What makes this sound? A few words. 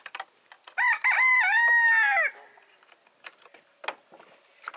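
rooster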